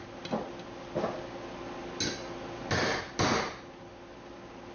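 Hammer striking a pin punch to drive a stuck, rusted roll pin out of a 1960s Lincoln Continental power-seat screw jack: five sharp metal blows, the two hardest close together about three seconds in. The pin is tough to move, where such pins usually go out more smoothly.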